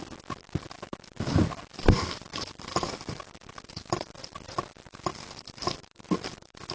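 Footsteps crunching on gravel and asphalt at a walking pace, with gear rustling and one sharper knock about two seconds in.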